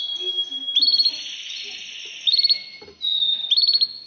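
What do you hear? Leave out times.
Canary singing: short phrases of fast trilled notes and held whistles, repeated one after another.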